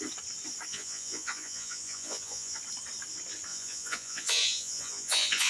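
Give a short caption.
Close-miked eating by hand: scattered wet smacks, clicks and chewing as fingers work rice and meat curry.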